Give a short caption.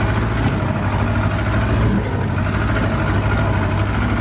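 Engine of an off-road jeep running steadily at an even pitch, with a strong low hum.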